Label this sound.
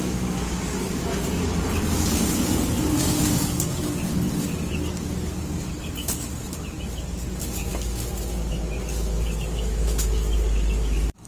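fruit pouring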